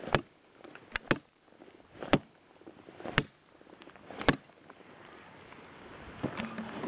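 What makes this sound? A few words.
knife chopping wood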